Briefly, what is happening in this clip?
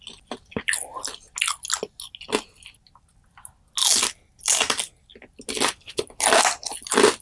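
Close-miked crunching of battered deep-fried anchovies being bitten and chewed: a dense run of crisp crackles.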